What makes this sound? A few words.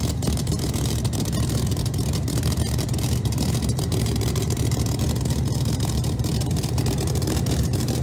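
race car engine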